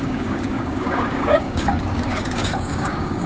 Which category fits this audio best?
Sound effects > Vehicles